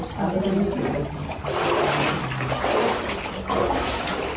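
Shallow water sloshing and splashing as a person wades through it step by step. There are louder swells of splashing about two seconds in and again near four seconds.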